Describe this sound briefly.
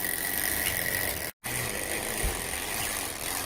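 LEGO yellow wind-up (clockwork) motor whirring as it unwinds, driving a small plastic truck along plastic LEGO rails.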